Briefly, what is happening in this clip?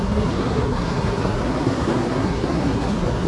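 Ocean surf washing on the beach, a steady rushing noise that swells and eases slowly as the waves come in, with wind buffeting the microphone.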